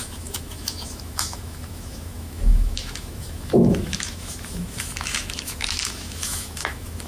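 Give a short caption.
Plastic piping bag crinkling as it is squeezed, pushing small foam beads out into glue, with scattered small clicks and crackles.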